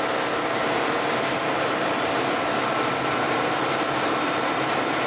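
Tow boat's engine running steadily at speed, with a loud rush of wake water and wind heard from aboard the boat.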